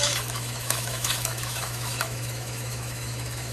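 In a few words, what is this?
spatula stirring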